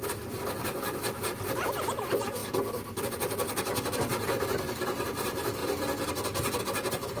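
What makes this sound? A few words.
scraper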